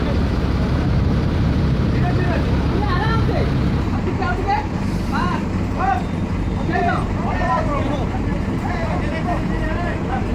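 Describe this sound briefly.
Heavy diesel engine of the lifting crane running steadily under load during a hoist.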